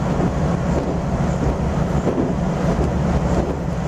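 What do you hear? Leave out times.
AN8800-series diesel railcar running at speed, heard from inside the cabin: a steady diesel engine drone under continuous wheel-on-rail noise.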